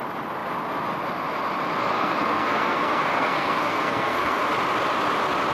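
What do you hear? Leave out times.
Tsukuba Express electric train running through an underground station at speed without stopping.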